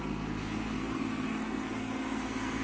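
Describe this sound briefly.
New Holland 3630 tractor's diesel engine running steadily under load, pulling a Maschio 8-foot super seeder through the field and holding its speed with little rpm drop.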